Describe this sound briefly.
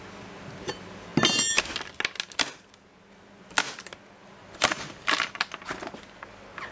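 Irregular knocks, scrapes and clatters of a plywood subfloor piece being handled and fitted into an opening in the floor.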